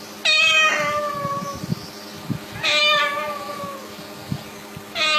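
White cockatoo imitating a cat's meow: three drawn-out meows, each falling in pitch, about two and a half seconds apart.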